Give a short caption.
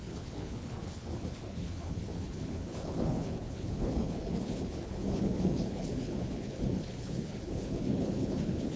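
Thunderstorm with heavy rain falling steadily while thunder rumbles almost without pause.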